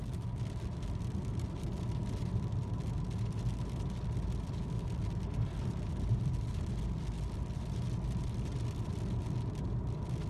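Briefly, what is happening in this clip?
Steady road noise inside a moving car: a low rumble from the engine and tyres on a wet road, with a faint steady high tone over it.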